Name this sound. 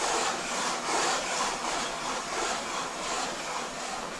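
chalkboard eraser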